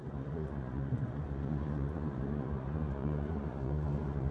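Steady low rumble of road and engine noise from a moving vehicle at highway speed, heard from inside the cabin.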